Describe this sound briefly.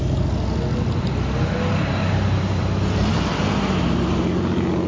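Motorcycle and car engines passing close by, with some rises in pitch as they pull away.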